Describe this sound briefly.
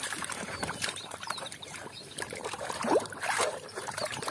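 Muddy water sloshing and splashing in a plastic tub as a toy is dipped and rubbed clean by hand, with irregular small splashes and gurgles.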